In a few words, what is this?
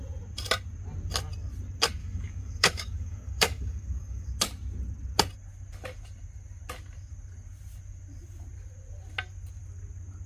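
knocks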